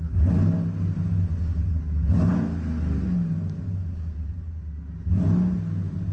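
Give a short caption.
A 2005 Dodge Ram 2500's 5.7-litre Hemi V8 idling steadily, heard from inside the cab.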